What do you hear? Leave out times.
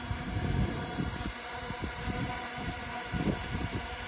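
DJI FPV quadcopter's motors and propellers spinning at idle with a steady whine.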